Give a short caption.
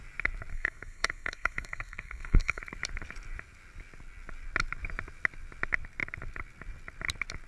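Mountain bike running fast down a rough dirt-and-gravel trail, heard through a camera fixed to the handlebars: a constant clatter of rattles and knocks as the bike and tyres go over stones and ruts, over a steady hiss.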